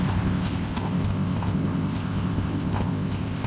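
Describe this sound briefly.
Footsteps on a concrete path, heard as faint ticks over a steady low rumble of wind and clothing rubbing on a body-worn camera's microphone.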